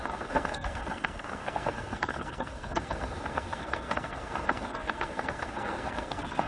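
Choppy water lapping and splashing against a small boat's hull, a dense patter of small crackles, with wind noise on the microphone.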